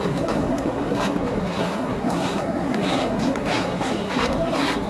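A metal spoon scraping rhubarb purée off the underside of a metal mesh sieve, faint, irregular scraping strokes. A steady low hum runs underneath.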